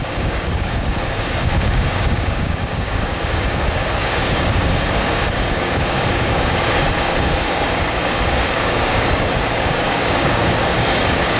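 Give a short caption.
Heavy rain and a torrent of muddy floodwater rushing through a channel, a steady noise with wind rumbling on the microphone.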